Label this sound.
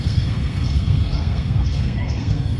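bird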